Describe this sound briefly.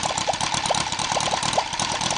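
OS Pegasus FF-240 four-cylinder four-stroke boxer model aircraft engine running steadily and turning its propeller, with a rapid even firing beat.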